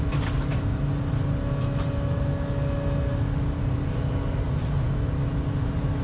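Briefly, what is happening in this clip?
Excavator's diesel engine running steadily under load.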